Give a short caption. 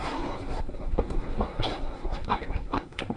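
People eating at the table: close chewing and mouth smacking, a string of short, irregular wet clicks.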